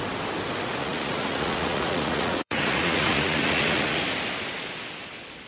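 Surf washing onto a sandy beach, with wind rumbling on the microphone. The sound breaks off for an instant about two and a half seconds in, then fades toward the end.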